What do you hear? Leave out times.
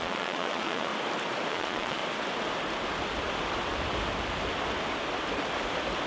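White water rushing through a river rapid: a loud, steady rush of water.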